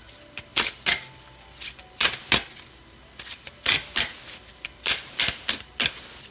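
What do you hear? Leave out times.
Tarot cards being shuffled by hand: a series of sharp card slaps and taps, often in quick pairs, at irregular intervals.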